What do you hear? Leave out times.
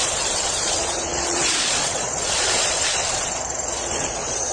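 Insects chirping as a thin, steady high buzz over a hiss of outdoor background.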